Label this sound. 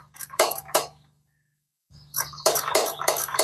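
hand tools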